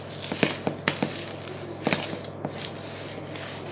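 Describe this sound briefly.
A fork mashing a raw burger mince mixture in a plastic bowl: irregular clicks and taps of the fork against the plastic, over a steady low hum.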